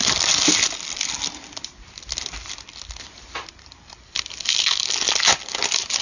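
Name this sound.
paper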